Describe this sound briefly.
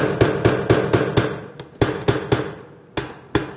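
Hammer striking a steel rivet-setting fixture held on a rivet, setting the rivet by hand.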